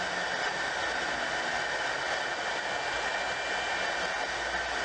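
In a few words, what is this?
drone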